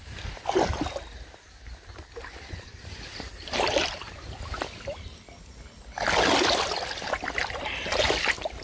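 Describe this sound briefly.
Water splashing as a hooked pike thrashes at the surface while being landed.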